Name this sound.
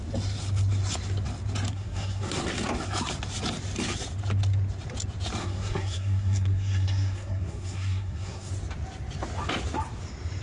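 ratchet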